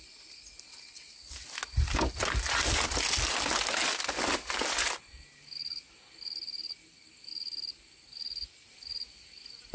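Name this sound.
palm fronds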